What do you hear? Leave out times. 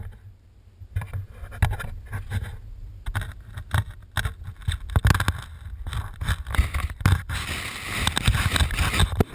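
Fillet knife slicing and scraping through a salmon fillet, heard through a GoPro mounted on the knife itself, so each stroke comes through as close, loud scraping and knocking over a low handling rumble. The strokes come in runs with short pauses, busiest in two long stretches.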